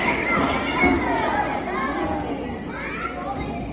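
A crowd of young children's voices talking and calling out over one another, loudest at first and gradually dying down.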